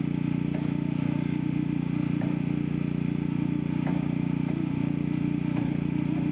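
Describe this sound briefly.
Heavy diesel engine of site machinery running steadily at one constant pitch, an even low drone that does not rise or fall.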